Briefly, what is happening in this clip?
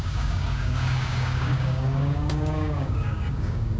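Car engine and road noise heard from inside a car moving in slow traffic, with voices.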